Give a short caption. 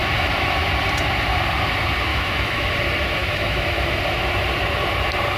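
Antonov An-124-100M's four Progress D-18T turbofan engines running as the freighter rolls out on the runway after touchdown: a steady jet rush that slowly fades.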